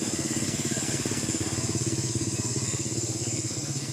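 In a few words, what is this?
engine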